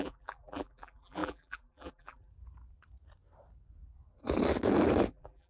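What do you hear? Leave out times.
A person eating ramen noodles thick with melted cheese.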